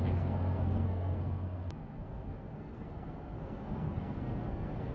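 Road and engine noise inside a moving car's cabin: a steady low drone that stops abruptly with a click about one and a half seconds in, leaving a quieter rumble.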